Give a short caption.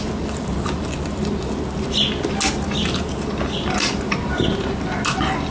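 A person chewing a mouthful of Beyond Burger on a pretzel bun, mouth closed.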